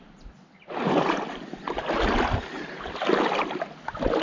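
River water sloshing and splashing around legs wading through it, swelling about once a second with each step; it starts suddenly about a second in.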